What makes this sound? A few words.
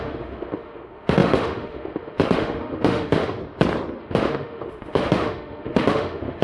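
fireworks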